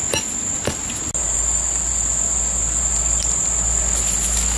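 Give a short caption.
Insects trilling steadily in a high, continuous whine.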